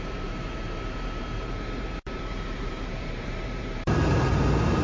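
Helicopter cabin noise in flight: a steady drone of engine and rotor with a steady whine over it. It drops out for an instant about two seconds in, and about four seconds in it jumps noticeably louder.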